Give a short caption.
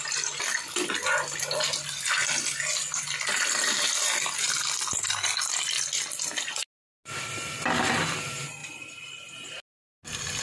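An egg frying in hot ghee in a nonstick pan.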